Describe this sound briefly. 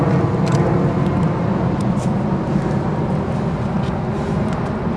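Steady low outdoor background rumble, with scattered faint sharp crackles from a wood campfire burning with a sneaker in it.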